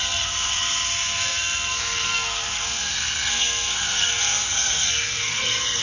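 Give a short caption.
Electric hair clippers running with a steady, unbroken buzz as they cut through hair.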